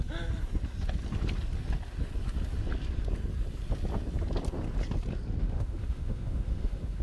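Wind buffeting the microphone of a mountain bike descending a dirt trail at speed, with the tyres rolling over dirt and scattered clicks and rattles from the bike over bumps.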